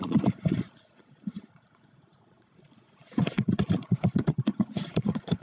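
Computer keyboard keys clicking in quick bursts: a short run at the start, then a longer, rapid run of about ten keystrokes a second from about three seconds in.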